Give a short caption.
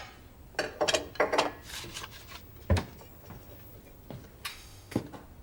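Paper rustling as envelopes and a card are handled on a worktop, mixed with light clicks and clinks.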